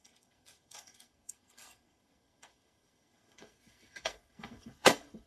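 Plastic clicks and knocks as the folding platforms of a die-cutting machine are opened out, a quick cluster of them in the last part with one sharp knock the loudest. A few faint handling clicks come before.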